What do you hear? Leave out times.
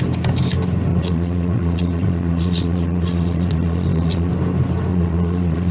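Carving knife paring shavings from a basswood block: short, crisp scraping cuts at irregular intervals, over a steady low hum.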